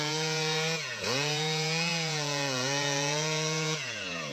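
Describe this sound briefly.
STIHL MS 881 single-cylinder two-stroke chainsaw at high revs, its chain cutting into a teak trunk.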